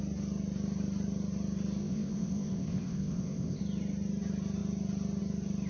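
Steady low motor hum with a fast flutter, like an engine idling.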